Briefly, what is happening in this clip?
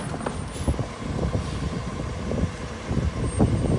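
Rear-loader garbage truck idling while wheeled trash carts are tipped by hand into its rear hopper and boxes are thrown in. Its steady engine rumble runs underneath.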